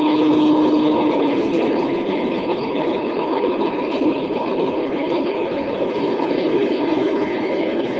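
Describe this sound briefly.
Onboard sound system of a G-scale model steam locomotive running on a garden railway. It plays engine sounds over a steady background.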